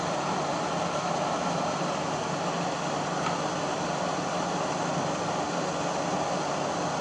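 Steady mechanical hum and hiss with no change and no distinct knocks or clicks.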